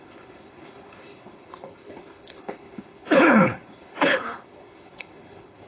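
A man clears his throat about three seconds in: one short rough burst that drops in pitch, with a sharp second catch just after it. Faint small clicks come from eating rice by hand.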